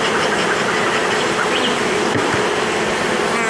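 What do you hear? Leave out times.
Honey bees buzzing around an open hive in a steady hum.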